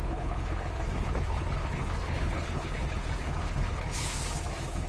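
Pegaso truck's turbo-diesel engine idling steadily, with a short hiss of released air from the truck's air system about four seconds in.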